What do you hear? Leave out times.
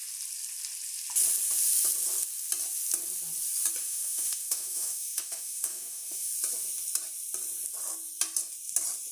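Diced kohlrabi (noolkol) frying in oil with onions in a metal kadai, stirred with a perforated steel spatula that scrapes and clicks against the pan.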